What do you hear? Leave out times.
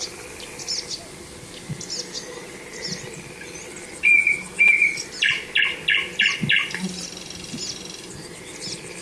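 Songbirds singing: many short chirps and whistled notes.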